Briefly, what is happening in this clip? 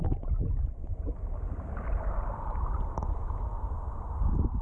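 Shallow surf heard from a camera underwater: a steady low rumble of surge with muffled gurgling of moving water.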